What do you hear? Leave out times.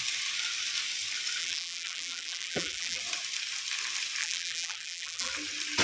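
Chopped okra sizzling in hot oil in a non-stick pan as it is tipped in and stirred with a spatula: a steady high hiss.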